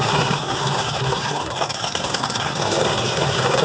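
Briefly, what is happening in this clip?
Scroll saw running with a number 5 blade moving up and down through a wooden board as it cuts interior fretwork openings.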